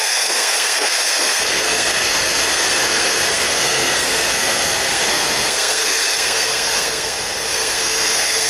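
Steady roar of engine and wind noise with a faint steady hum; a deeper low rumble comes in about one and a half seconds in and changes again about five and a half seconds in.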